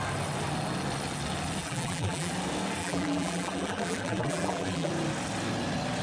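Several demolition derby cars' engines running together in a steady, loud din, with some revving as the cars manoeuvre and push against each other.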